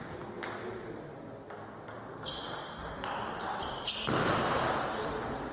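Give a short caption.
Sports-hall ambience during table tennis play: scattered sharp clicks of ping-pong balls on bats and tables, with voices in the hall.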